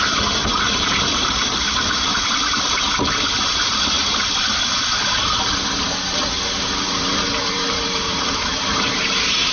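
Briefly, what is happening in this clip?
Water rushing from a garden hose into the radiator, filling the cooling system to flush the L134 flathead's block.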